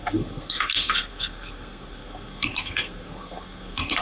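Computer keyboard keys and mouse buttons clicking in three short groups: near the start, in the middle and near the end.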